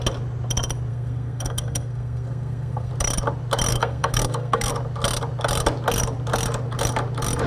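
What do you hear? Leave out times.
Socket ratchet clicking as it drives a lag screw through a bench vise's base into a wooden bench: a few scattered clicks.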